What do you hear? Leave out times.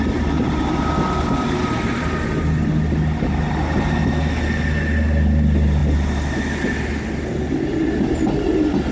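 A train passing at close range, a heavy rumble with its wheels clicking over rail joints.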